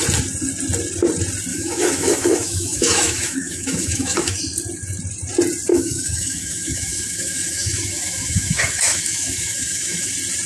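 Tomato-and-spice masala frying in oil in a metal pot: a steady sizzle. A spoon scrapes and stirs it against the pot in the first half, with a few sharp clicks, the last about nine seconds in.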